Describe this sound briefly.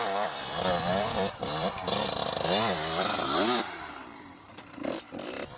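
Yamaha YZ 125 two-stroke dirt bike engine revving up and down again and again.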